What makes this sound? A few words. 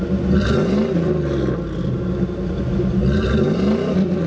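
truck exhaust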